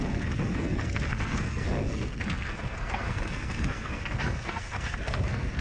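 Wind rushing over the microphone during a mountain-bike trail descent, a steady low rumble, with the bike and its tyres rattling over rough ground in many small knocks.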